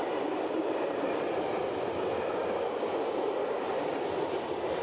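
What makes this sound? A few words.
freight train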